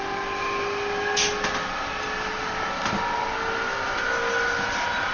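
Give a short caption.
Onboard running sound of a JR 311 series electric train accelerating: the traction motors' whine rises slowly in pitch, several tones gliding upward together, over steady rumbling track noise.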